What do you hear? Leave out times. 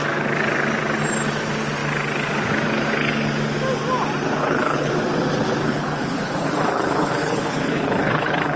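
Helicopter flying overhead, its rotor and engine drone going on steadily, with voices in the background.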